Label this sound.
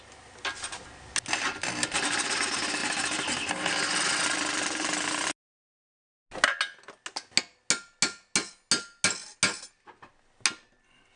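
hammer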